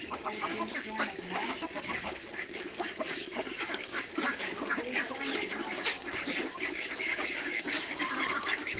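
A flock of farmyard poultry calling continuously, with many short calls overlapping one another.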